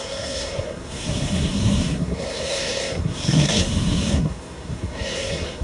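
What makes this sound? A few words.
breathing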